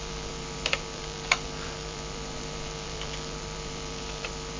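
A few faint, scattered clicks of a computer keyboard and mouse, over a steady electrical hum.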